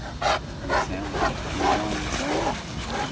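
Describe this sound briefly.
St Bernard panting, a run of quick breathy breaths, with voices in the background.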